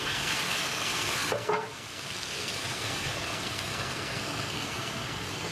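Chicken broth sizzling in a hot frying pan of shredded chicken and vegetables, a steady hiss that eases a little after a short clink about one and a half seconds in.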